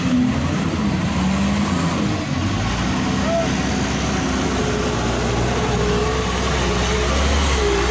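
Light dump truck's engine pulling the truck through deep mud, a low rumble that grows louder about two and a half seconds in as the truck approaches and passes close by.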